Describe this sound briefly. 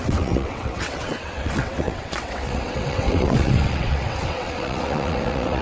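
Wind rumbling on the microphone, with a few faint footsteps in wet mud.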